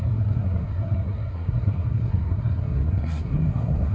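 Steady low rumble of a car cabin while stopped: an electric car sitting still, with no engine note, only low background drone from traffic and the cabin itself.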